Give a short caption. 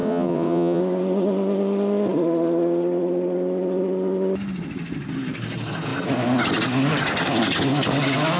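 VW Polo GTI R5 rally cars' turbocharged 1.6-litre four-cylinder engines accelerating hard. Engine pitch climbs through each gear and drops sharply at every upshift.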